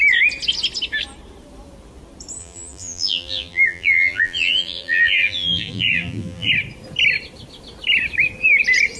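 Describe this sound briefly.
A flock of white cockatoos calling: runs of short, high, rasping calls, many birds at once, coming in clusters again and again.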